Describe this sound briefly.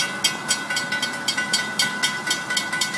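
Grade-crossing warning bell ringing in rapid, even strokes.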